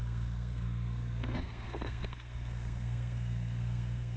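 Tractor engine running steadily with an even low drone while working the field.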